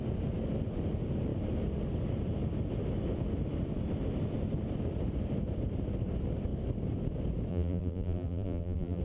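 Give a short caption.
Steady rush of wind and road noise at motorway speed on the handlebar-mounted camera, with the Suzuki B-King's inline-four engine running underneath at a constant cruise.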